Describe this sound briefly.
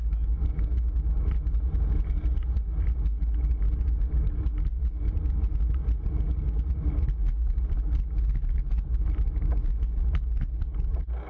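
Wind rushing over a bicycle-mounted action camera during a road ride: a loud, continuous low rumble with tyre and road noise and small rattling clicks.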